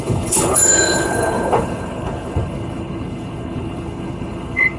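Steady engine and road rumble heard inside a moving route bus. About half a second in there is a sharp click followed by a brief metallic ring that fades out within about a second.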